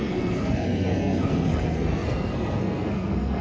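Steady low rumble of outdoor street noise, with no voices standing out.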